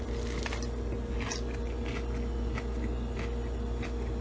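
A person chewing a mouthful of a fried, panko-breaded pork tenderloin sandwich, with irregular crisp crunches from the breaded crust.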